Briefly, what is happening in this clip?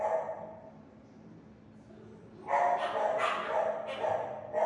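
Shelter dog barking in two runs.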